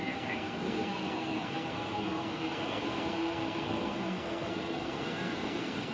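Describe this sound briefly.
Electric commuter train moving past a station platform.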